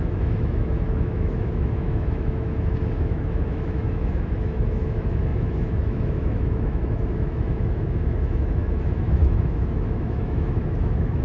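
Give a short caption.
Steady low rumble of a car driving at highway speed: tyre and engine noise that holds even throughout.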